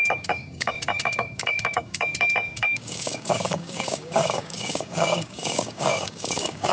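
Metal kitchen utensils clinking and ringing: first a quick run of sharp strikes, then from about three seconds in, steady rhythmic scraping strokes about once a second.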